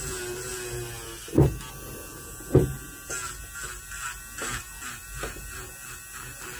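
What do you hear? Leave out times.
Handheld electric nail drill (e-file) running with a steady motor whine that wavers slightly as the bit works around the cuticle of a gel-polished nail. A few sharp knocks stand out.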